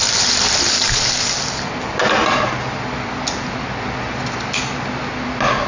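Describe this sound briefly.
Small battered fish frying in a pan of hot oil.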